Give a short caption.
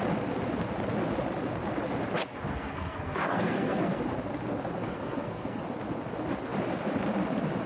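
Wind rushing over the microphone of a handlebar-mounted camera on a mountain bike riding a dirt road, with the tyres rumbling over the ground and a few thumps as the bike hits bumps.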